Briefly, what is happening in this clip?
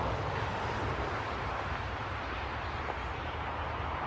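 Wind on the microphone: a steady low rumble with a hiss over it.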